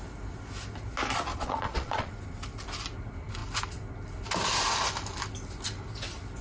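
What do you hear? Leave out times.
Kitchen handling sounds while ingredients go into a pot.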